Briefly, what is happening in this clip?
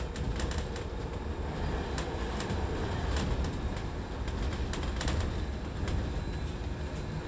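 Upper-deck interior of a Wright Electroliner battery-electric double-decker bus on the move: a steady low rumble from the road and running gear, with frequent small rattles and clicks from the body and fittings.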